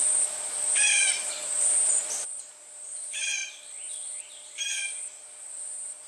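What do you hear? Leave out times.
A steady, high-pitched pulsing insect chorus.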